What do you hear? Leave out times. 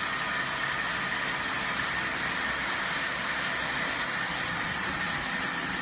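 Diesel injection pump test bench driving a common-rail high-pressure pump under test.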